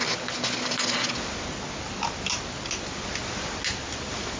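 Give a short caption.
Metal ice cream scoop scraping vanilla ice cream out of a paper tub and dropping it into a glass dessert bowl.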